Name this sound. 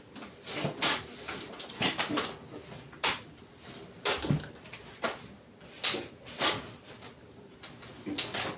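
whiteboard eraser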